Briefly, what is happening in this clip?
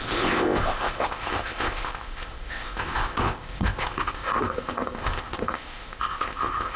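Cloth rustling and small objects being handled and set down on a mesh camp table, with scattered light clicks and a few sharper knocks.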